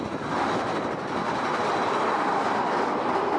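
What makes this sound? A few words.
roller coaster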